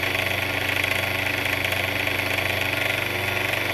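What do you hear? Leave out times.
A mixer's engine running steadily at an idle, an unbroken even drone with no change in speed.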